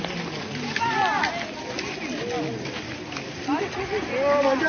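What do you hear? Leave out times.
Indistinct chatter of several people talking along a busy walking path, voices at a distance rather than close to the microphone.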